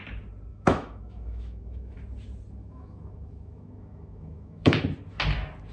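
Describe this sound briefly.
Pool balls clacking on a small pool table.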